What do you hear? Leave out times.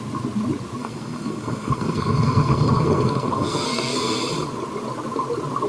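Scuba diver breathing through a regulator underwater.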